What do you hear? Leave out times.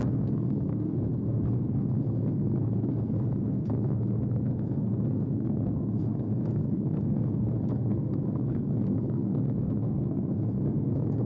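Steady airliner cabin noise from the engines and airflow inside an Airbus A330-300 in flight, with Rolls-Royce Trent 700 turbofans. It is loud and distorted because the microphone was set wrong, with a few faint clicks.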